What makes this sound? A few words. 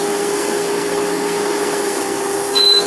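induction hob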